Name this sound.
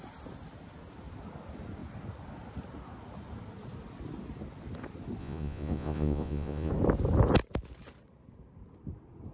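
wind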